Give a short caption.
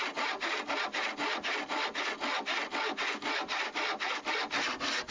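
A wooden frame saw cutting through a wooden board by hand, in fast, steady back-and-forth rasping strokes.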